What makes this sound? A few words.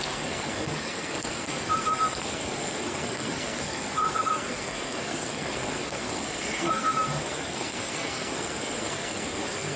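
bird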